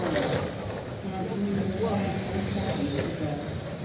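Indistinct voices of people talking, with a steady low hum underneath.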